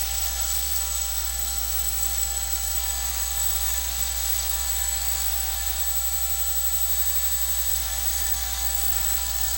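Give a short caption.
Steady low hum with an even hiss and a few faint constant whines: electrical noise on the recording, unchanging throughout, with no other sound.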